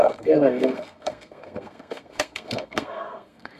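A few spoken words, then a string of small, sharp clicks and taps as a pod vape device is handled in the fingers, with a soft hiss near the end.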